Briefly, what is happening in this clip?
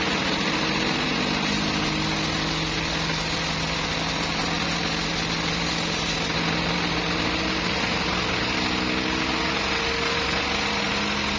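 Band sawmill running steadily, its blade cutting lengthwise through a large trembesi (rain tree) log, with the machine's drive humming underneath.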